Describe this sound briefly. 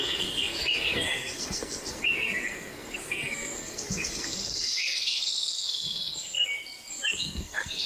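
Emerald toucanet calling.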